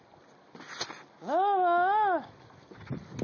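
A man's wordless drawn-out vocal exclamation: one held 'ohh' that rises, holds and falls, after a short falling call at the very start. A brief scrape about half a second in and a few light knocks of handling near the end.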